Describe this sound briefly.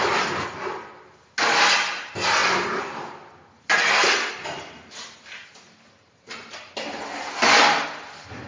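Steel plastering trowel scraping fine finishing plaster across a wall.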